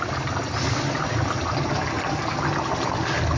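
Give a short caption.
Coconut-milk stew with bamboo shoots and crab simmering in a pot, a faint steady hiss of bubbling.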